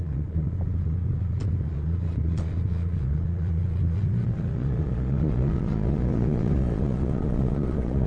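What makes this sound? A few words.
UTV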